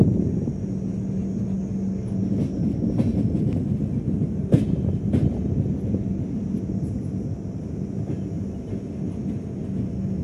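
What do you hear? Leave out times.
Passenger train running, heard from an open coach doorway.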